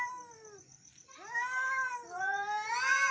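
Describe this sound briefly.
Two male cats yowling at each other in an angry standoff: a series of long, wavering yowls that rise and fall in pitch, one after another with short gaps. A steady high-pitched tone runs underneath.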